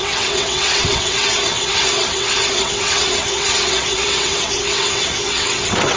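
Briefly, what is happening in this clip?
EGO 56V cordless leaf blower running at full power: a steady whine over a rush of air, pulsing regularly as the chair it is strapped to spins.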